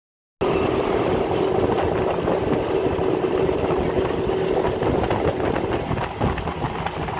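Honda scooter engine running steadily while riding, with a held engine tone over wind and road noise and a few irregular knocks from the road. The sound cuts in abruptly about half a second in.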